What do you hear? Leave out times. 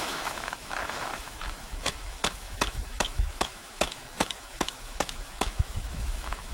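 Gloved hand tapping a shovel blade laid on top of an isolated snow column in an extended column test.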